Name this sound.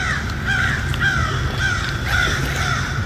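crow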